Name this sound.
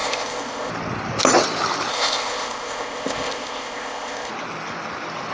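hammer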